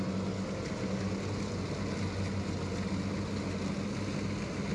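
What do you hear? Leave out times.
Rice combine harvester running steadily, its engine a low, even drone that holds one speed throughout.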